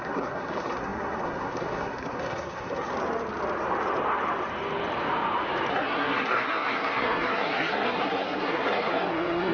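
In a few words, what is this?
jet aircraft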